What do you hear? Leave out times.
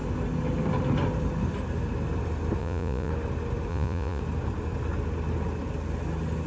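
SANY SY215C hydraulic excavator's diesel engine running steadily under load while it digs and swings to load a dump truck.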